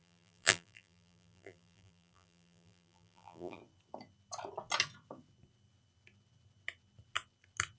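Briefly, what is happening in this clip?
Plastic display bezel of a laptop being pried off: a series of sharp, unevenly spaced clicks and snaps as its clips let go.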